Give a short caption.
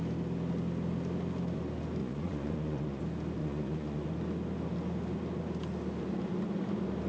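Car cabin noise while driving at highway speed: a steady engine drone with tyre and wind rumble.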